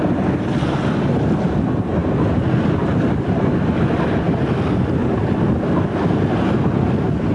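Steady wind buffeting the microphone over the rush of choppy sea water.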